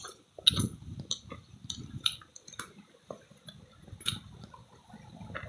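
Footsteps crunching on loose gravel, stones and dry leaves, an uneven run of scuffs and clicks.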